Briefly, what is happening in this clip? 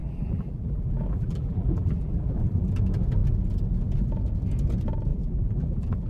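Car cabin noise while driving slowly on an icy, snowy road: a steady low rumble of engine and tyres, with scattered short clicks.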